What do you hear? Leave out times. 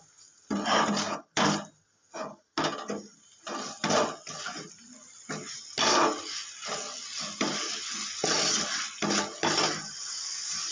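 A wooden spatula scrapes and knocks against a karai in irregular strokes as grated coconut is stirred into thick, sticky date-palm jaggery.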